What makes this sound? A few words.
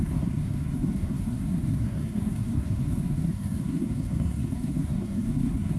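background rumble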